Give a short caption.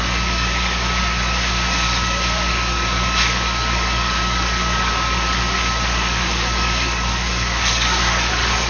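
Fire engine's engine running steadily at idle, a constant low drone with a thin steady whine above it.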